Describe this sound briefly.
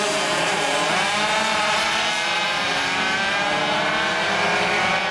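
A pack of small classic racing motorcycles accelerating away together, their engines revving with many overlapping rising and falling pitches.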